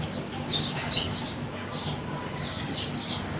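Small birds chirping, short falling chirps repeated two or three times a second, over a steady low hum.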